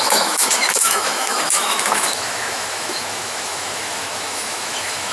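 A quick, irregular run of sharp clicks, with a few short bird chirps, for about two and a half seconds, then only a faint, steady outdoor hiss.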